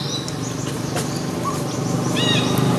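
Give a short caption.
Outdoor ambience.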